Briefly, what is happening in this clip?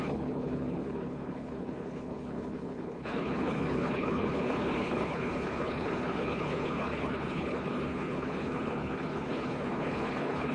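Car and heavy diesel truck engines running at highway speed on a film soundtrack. The engine tone and loudness change abruptly several times.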